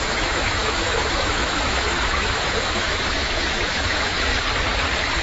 Tianmu 天母水管路古道, Shilin District - Trail
Trail, Stream, Cicadas, Sony PCM D50 + Soundman OKM II
Taipei City, Taiwan